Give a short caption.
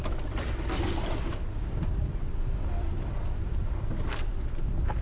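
Wind buffeting the microphone: a steady low rumble, with a few louder rushes of hiss.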